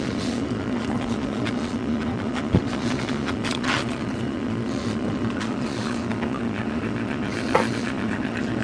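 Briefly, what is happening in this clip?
A nursing mother dog panting steadily over a constant low hum, with a few soft clicks.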